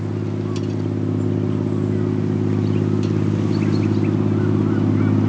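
A motor engine running at a steady pitch, growing steadily louder.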